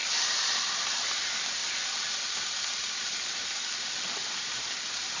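Seasoned flat iron steak sizzling in a hot oiled cast iron skillet, its seared pieces just turned over for the second side. A steady hiss, a little stronger about half a second in, then slowly easing.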